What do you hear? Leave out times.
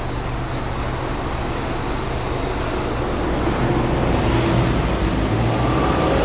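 Subaru Legacy 2.0GT's turbocharged EJ20 flat-four engine heard at the dual exhaust, running at idle.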